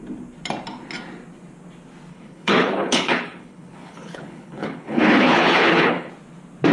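Metal motorcycle fork parts knocking and clinking as they are handled and fitted, with a few sharp knocks. About five seconds in comes a steady rushing noise lasting a little over a second, the loudest sound.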